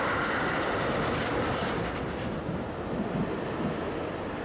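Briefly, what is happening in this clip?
Freight train of tank wagons hauled by an E483 electric locomotive running past.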